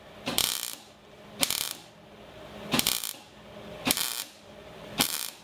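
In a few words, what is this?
welder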